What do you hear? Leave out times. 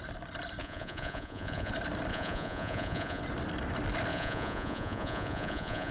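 Mountain bike being ridden along a rough trail: a continuous loud rush of tyre and trail noise with frequent knocks and rattles, over a steady grinding drone from the disc brakes, grit grinding away at the brake pads and discs and wearing the pads down.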